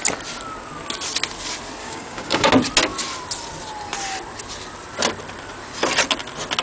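Irregular knocks and clicks from handling the wooden longcase clock case and laying a paper card on its base, loudest about two and a half seconds in and in a cluster near the end. A faint siren wails slowly up and down in the background.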